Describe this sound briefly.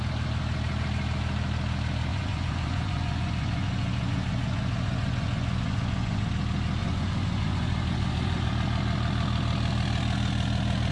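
Ram 2500's 6.7-litre Cummins inline-six turbodiesel idling steadily through a 5-inch straight pipe with no muffler.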